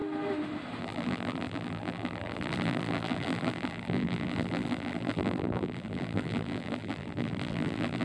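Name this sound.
train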